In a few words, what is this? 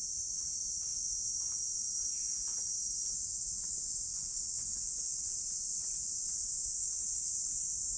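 cicada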